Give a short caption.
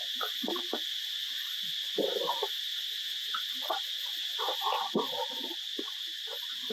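A steady high-pitched drone of insects runs throughout.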